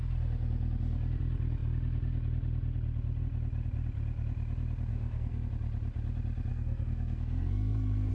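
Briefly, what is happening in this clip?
Motorcycle engine running under way.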